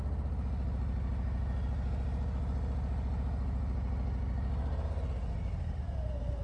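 Heavy touring motorcycle's engine running at low speed with a steady, loud low pulsing, the revs held a little above idle with the clutch slipping ("preloaded") as the bike creeps through a slow U-turn.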